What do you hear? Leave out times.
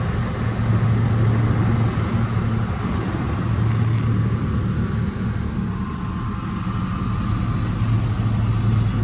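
Single-engine light aircraft's engine and propeller running steadily, heard from inside the cockpit as a continuous low drone.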